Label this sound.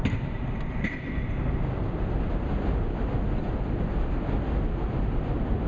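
rumble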